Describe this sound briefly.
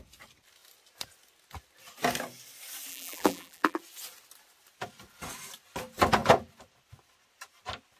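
Wood being handled and worked by hand.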